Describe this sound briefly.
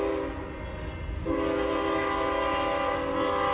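Diesel freight locomotive's air horn sounding four chords: two long, a shorter one and a final long one. This is the grade-crossing signal, sounded over a steady low rumble from the train.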